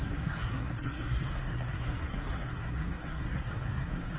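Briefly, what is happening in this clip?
A motorboat's engine running steadily as a low hum, under wind and water noise.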